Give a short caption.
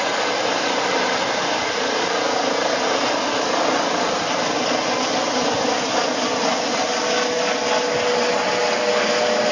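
Air ambulance helicopter taking off and climbing overhead.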